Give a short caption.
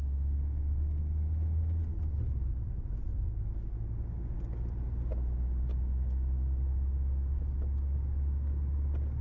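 Car driving.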